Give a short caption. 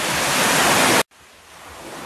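Ocean surf.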